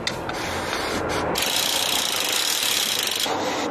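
YT Capra mountain bike's rear freehub ratcheting in a fast, even buzz as the cranks are turned backwards, pulling the chain through a bristle chain-cleaning brush. It starts about one and a half seconds in and breaks off shortly before the end, after a few light clicks at the start.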